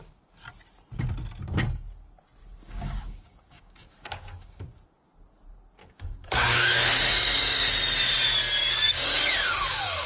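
Boards knocked and slid on a saw table, then a DeWalt sliding compound miter saw starts about six seconds in and whines steadily as it cuts through a 2x4. When the trigger is released its whine falls away as the blade spins down, and a sharp knock comes near the end.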